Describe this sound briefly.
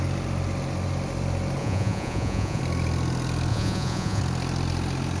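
Diesel engine of a New Holland Ghazi 65 HP tractor running steadily with a regular low pulsing, driving a wheat thresher.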